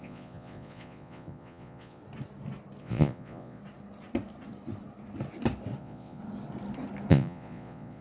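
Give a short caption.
A bare hand squishing through thick, wet rice-flour batter in an aluminium pot, with a few sharp knocks on the pot.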